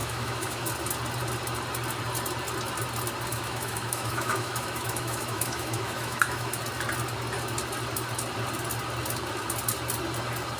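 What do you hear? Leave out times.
Rice frying and sizzling steadily in a nonstick wok on a gas stove, with a steady low hum underneath and a few scattered clicks and knocks from utensils against the pan.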